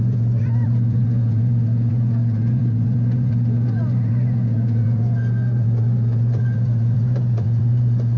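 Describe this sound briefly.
Miniature park train running steadily, its engine drone steady under the ride.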